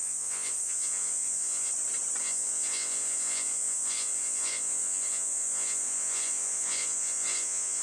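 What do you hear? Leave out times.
Steady, high-pitched insect chorus.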